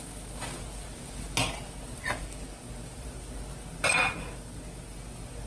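Metal utensil tapping against French toast and a flat griddle (tawa) while butter is spread on it: a few light clicks, then a louder ringing metal clink about three and a half seconds in, with faint frying sizzle underneath.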